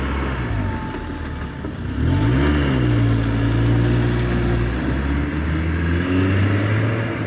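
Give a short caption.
Battery-powered ride-on toy car running, its motor sound starting abruptly and rising and falling in pitch several times as it drives.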